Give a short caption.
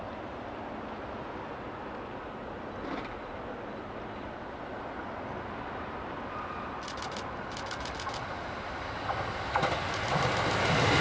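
JR East 211 series electric multiple unit approaching and passing at speed: the rumble builds.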